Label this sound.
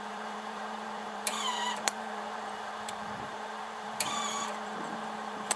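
welder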